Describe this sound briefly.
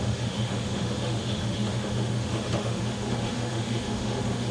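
A steady low hum under even room noise, with a few faint small clicks.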